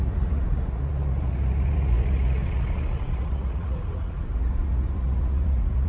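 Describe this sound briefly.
Close city street traffic: a bus engine running alongside with a low steady drone, and cars driving past.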